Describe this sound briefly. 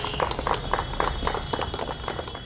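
A small group clapping by hand.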